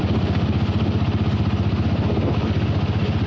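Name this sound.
engine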